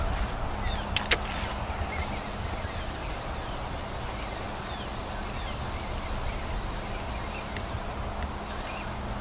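Open-air lake ambience: low wind rumble and a faint steady low hum, with faint scattered bird chirps. Two sharp clicks come about half a second in, from the spinning reel just after the cast.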